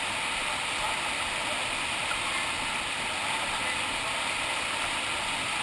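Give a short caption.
River whitewater rushing steadily over rocks and small cascades.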